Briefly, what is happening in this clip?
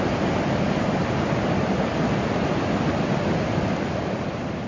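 Thunder River rapids rushing steadily over rock ledges, a loud, even roar of white water.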